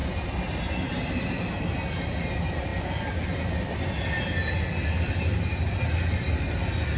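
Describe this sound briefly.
Double-stack intermodal container cars of a freight train rolling past close by.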